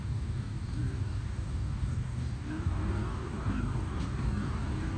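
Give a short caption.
Steady low outdoor rumble.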